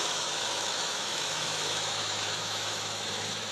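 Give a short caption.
Ford 3610 tractor's three-cylinder diesel engine running steadily at high throttle while pulling a loaded trolley of about six tons out of a field.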